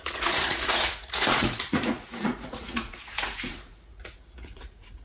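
Clear plastic bag holding a cable gun lock crinkling and rustling as it is handled and set down, with a few light clicks. The sound dies down after about three and a half seconds.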